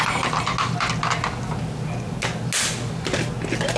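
Plastic baby bottle being handled, shaken and its cap twisted: a quick irregular run of sharp plastic clicks and taps, with one louder snap a little past the middle, over a low steady hum.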